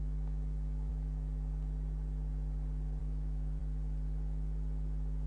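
Steady low electrical hum with several overtones, unchanging and without breaks.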